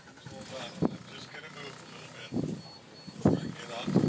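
People's voices in short, low bursts of talk, a few times.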